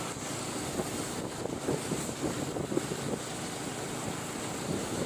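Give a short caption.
Motorcycle riding along a road: a steady mix of engine and wind noise on the microphone.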